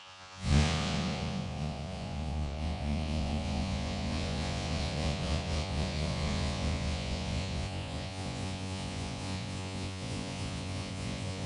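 2012 Corvette Grand Sport's 6.2 L LS3 V8 starting up on its first start after an oil change: a short crank, then it catches about half a second in with a brief flare and settles into a steady idle.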